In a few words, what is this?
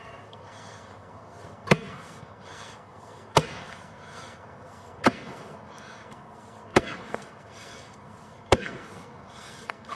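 axe chopping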